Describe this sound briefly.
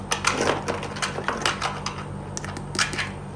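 Small hard-plastic toy dishes and utensils being picked up and set down, making light, irregular clicks and taps, some in quick clusters. A steady low hum runs underneath.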